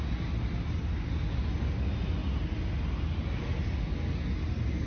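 Loud, steady low rumble of vehicle engines running.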